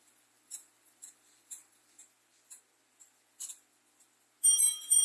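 Antique French Comtoise (Morbier) longcase clock ticking about twice a second. Near the end its striking train sounds two loud bell strokes about half a second apart, left ringing. This is the quarter strike set off by turning the minute hand to quarter past.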